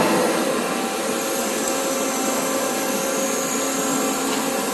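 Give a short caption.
SNK BFR-3500 CNC horizontal boring mill running under power.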